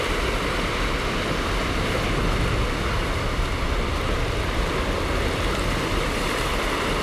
美崙溪, Hualien City - Sound of the waves
Sound of the waves
Binaural recordings
Zoom H4n+ Soundman OKM II + Rode NT4
Hualien County, Taiwan